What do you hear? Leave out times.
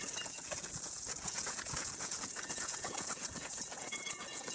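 Footsteps crunching and scuffing on a loose gravel path while walking downhill, with the rustle and knock of a handheld camera and pack moving with each step.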